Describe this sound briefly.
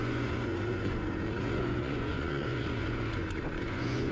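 2001 Kawasaki KX250's single-cylinder two-stroke engine running under way on a dirt trail, its pitch rising and falling as the throttle opens and closes and the gears change.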